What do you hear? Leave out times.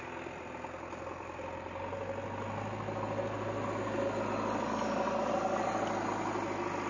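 JCB 3DX backhoe loader's diesel engine running under load as the machine drives with a loaded front bucket.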